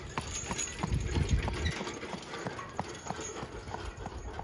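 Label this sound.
horse hooves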